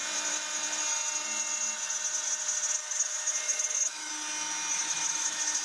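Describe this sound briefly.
CNC router spindle milling 3 mm acrylic sheet with a small end mill: a steady, high-pitched whine that holds throughout, its level dipping briefly a few times.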